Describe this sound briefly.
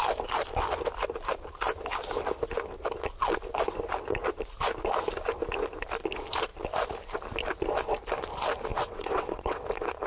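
Close-miked crunching and chewing of crispy KFC fried chicken. Dense, irregular crackles of the breaded coating run throughout, with louder bites now and then.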